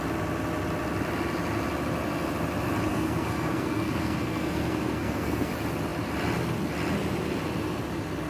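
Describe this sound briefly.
Cat 320D2 excavator's diesel engine running steadily at idle, heard close up in the open engine bay.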